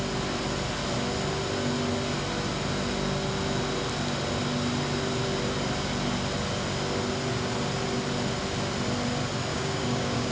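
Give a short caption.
Steady machine hum of a stationary MRT train with its doors open: air-conditioning and onboard equipment running, with several steady low tones over an even hiss.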